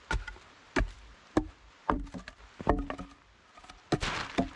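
Wood being struck: a series of sharp wooden knocks spaced roughly half a second to a second apart, some with a short hollow ring, then a brief scraping rustle and two more knocks near the end.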